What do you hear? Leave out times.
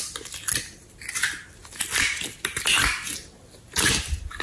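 Soft clay and slime pieces being pressed out of plastic and silicone trays and squeezed together in the hand.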